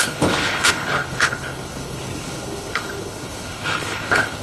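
An M1A (semi-automatic M14-pattern) rifle being handled: a handful of sharp metallic clicks and clacks, spaced out, the loudest a pair near the end.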